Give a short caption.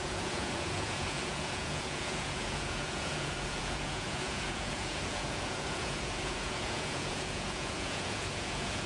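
Dog food production line machinery running: a steady, even mechanical noise with a faint hum and no distinct knocks or changes.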